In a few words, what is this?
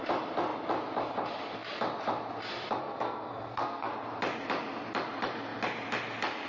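hammer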